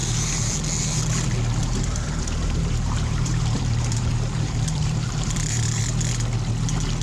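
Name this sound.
outboard motor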